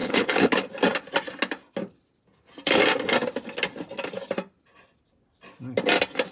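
Small plumbing fittings clattering and clinking as a box of them is rummaged through by hand, in three bursts of a couple of seconds each.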